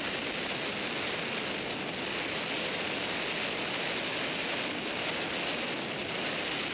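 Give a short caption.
Race car driving fast on a gravel road, picked up by a camera on its bonnet: a steady, loud rush of engine and tyres on gravel with no sudden knocks or changes.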